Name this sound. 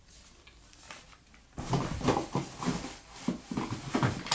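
bag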